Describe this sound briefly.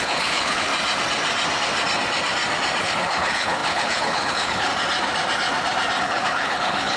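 Model freight train of flatcars rolling steadily past on track, a continuous clatter of wheels on the rails.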